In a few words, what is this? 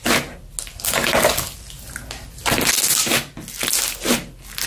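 slime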